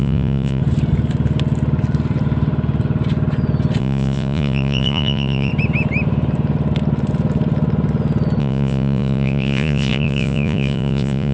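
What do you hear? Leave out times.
Steady low drone of an engine running.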